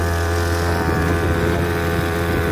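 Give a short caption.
Outboard motor running steadily at speed, pushing an inflatable boat across the water, with a constant low hum.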